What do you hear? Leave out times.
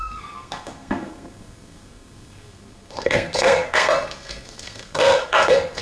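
Hungry kittens mewing to be fed.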